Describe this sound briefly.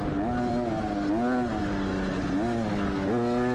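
Small dirt bike engine revving up and dropping back again and again as the rider works the throttle along a wooded trail.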